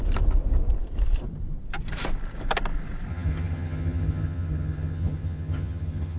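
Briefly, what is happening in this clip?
Small outboard motor on an inflatable dinghy running with a steady low rumble.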